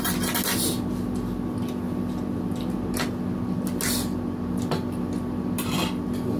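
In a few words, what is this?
cutlery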